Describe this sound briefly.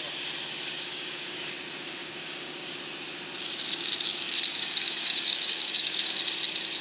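Welding equipment humming steadily.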